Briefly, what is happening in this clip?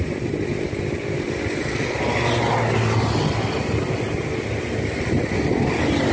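A small engine running continuously, its pitch and level rising and falling.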